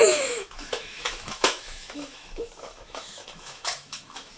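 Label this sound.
pillow fight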